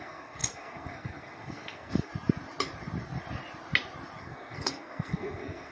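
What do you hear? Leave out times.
A metal spoon clicking against a drinking glass and a plastic ice-cube tray as water is scooped and spooned into the tray's compartments: about six sharp, light clicks at uneven intervals, with soft handling bumps between them.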